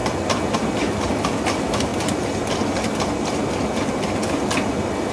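A wire whisk beating a thick egg and cream cheese custard in a stainless steel bowl set over a pot, clicking and scraping against the metal a few times a second over a steady hiss. The filling is being whisked over medium heat until it thickens like a custard.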